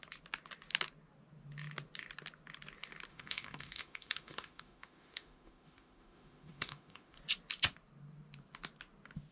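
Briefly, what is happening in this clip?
Irregular small clicks and taps with bursts of crinkling rustle, from things being handled.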